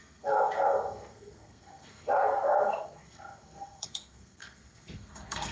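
A dog barking in two bursts about two seconds apart.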